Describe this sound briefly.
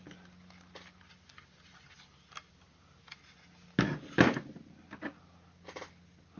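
Handling noise from the open metal chassis of a Tektronix 177 curve-tracer test fixture being turned and worked on by hand: scattered light clicks and taps.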